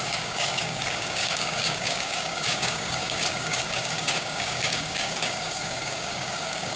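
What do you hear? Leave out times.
A steel spoon stirring chicken curry in an aluminium pot while it fries.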